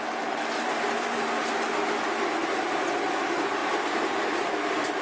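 A stationary hop-picking machine running, a steady loud mechanical din with a constant hum under it.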